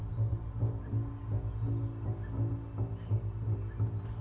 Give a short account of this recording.
Brought speakers to a park with sounds of previous days playing through them. Ian playing bass on top. Recorded all together